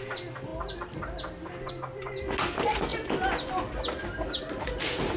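A small bird repeating a short, high call that falls in pitch, about twice a second, with a cluster of sharp knocks about two and a half seconds in.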